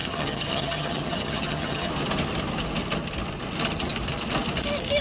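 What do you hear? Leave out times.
Heavy rain and hail pelting a car's roof and windshield, heard from inside the car: a dense, steady patter with scattered sharper hits.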